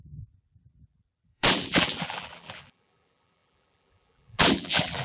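Two rifle shots about three seconds apart, each a sharp crack followed about a third of a second later by a second crack, then dying away over about a second.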